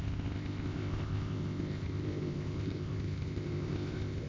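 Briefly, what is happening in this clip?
Trail motorcycle engine running steadily.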